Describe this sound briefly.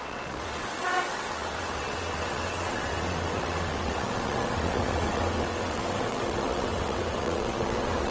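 Steady road and engine noise of a moving car heard from inside the cabin.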